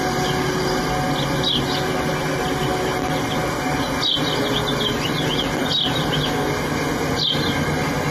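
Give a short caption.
Freight cars rolling past over a grade crossing: a steady rumble of wheels on rails, with short high chirps now and then.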